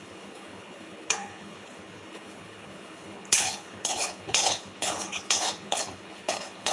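Cashews frying in foaming ghee in a heavy pan, a faint steady sizzle with a single clink about a second in. From about halfway, a steel spoon scrapes and clatters against the pan in a quick run of strokes.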